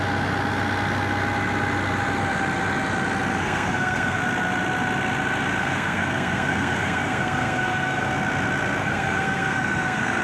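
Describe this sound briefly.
Belt-driven wheat thresher running steadily off a New Holland Dabung 85 tractor's engine while being fed wheat: a continuous machine hum with a high whine that wavers slightly in pitch.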